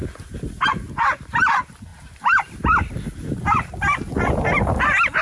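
Cattle-herding dogs barking in short, high yips, a dozen or so in quick runs, as they hold a bunch of cattle, over a low rumbling noise.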